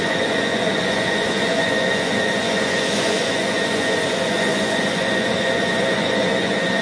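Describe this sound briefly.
Electric meat band saw running steadily as its blade cuts through blocks of pork, a constant mechanical whine that holds level throughout.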